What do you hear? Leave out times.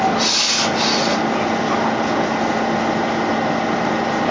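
Interior running noise of a JR Shikoku 8000 series electric train under way: a steady rumble with a constant low hum.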